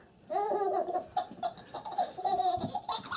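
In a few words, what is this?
baby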